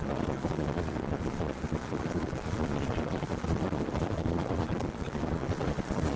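Strong gusty wind buffeting the microphone: a loud, rough, fluttering rumble with no break.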